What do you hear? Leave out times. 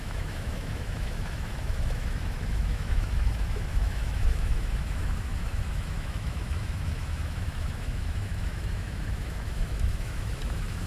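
Fountain jets splashing into a pool.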